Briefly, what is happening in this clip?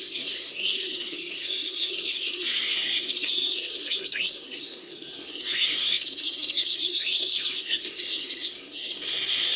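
A chorus of many birds singing at once: dense, overlapping chirps and rapid trills, with a steady low drone underneath.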